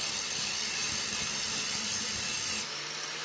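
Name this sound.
grinder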